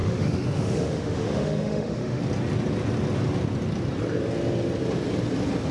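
Car engines running at low speed: a steady engine and exhaust drone with road noise.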